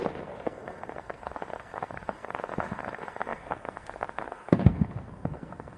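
Fireworks going off: a continuous crackle of many small pops, one sharp bang just after the start, and a cluster of louder, deeper bangs about four and a half seconds in.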